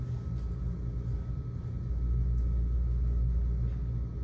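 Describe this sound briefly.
Steady low rumble and hum of room tone, with a faint steady high-pitched tone over it.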